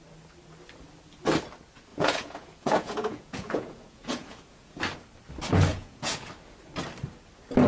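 Footsteps on wooden boards and scattered wood scraps: an uneven run of knocks and thuds about every half second, with two louder thumps in the second half.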